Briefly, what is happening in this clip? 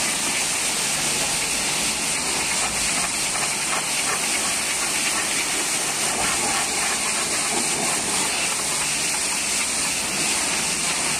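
High-pressure washer spray hissing steadily, without a break.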